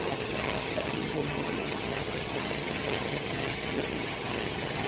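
Air-conditioner compressor and fan motor running off a dual run capacitor: a steady electrical hum with an even rush of air.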